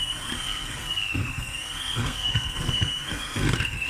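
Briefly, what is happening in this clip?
Electric hand mixer running, its motor whining steadily with a slightly wavering pitch, while its beaters knock and rattle through cubes of room-temperature butter in a plastic bowl.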